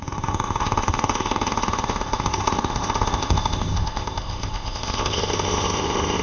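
Yamaha PW50's small two-stroke engine buzzing steadily as the mini dirt bike rolls off slowly. The engine note gets fuller about five seconds in.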